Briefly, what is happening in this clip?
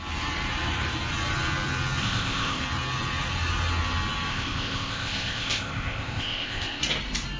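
Electric hair clippers buzzing steadily while cutting a customer's hair.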